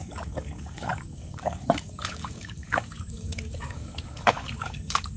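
Light water sloshing and trickling in shallow mangrove mud, with many scattered sharp clicks and snaps and a faint steady high-pitched tone.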